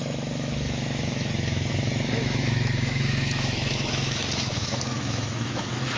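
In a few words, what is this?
car engine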